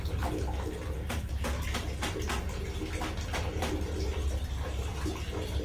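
Water splashing and sloshing in a plastic tub, in a quick irregular run of about a dozen splashes over the first four seconds, over a steady low hum.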